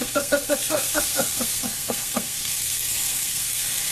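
Tap running into a bathroom sink. Over it, for the first two seconds or so, a man lets out a quick string of short voiced 'ha' sounds, about five a second.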